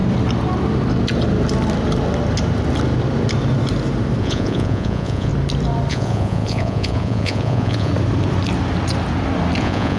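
A cat chewing crisp fried cassava: a run of sharp, irregular crunches over a steady low hum.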